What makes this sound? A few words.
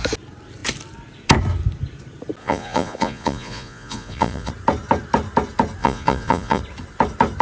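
kitchen utensil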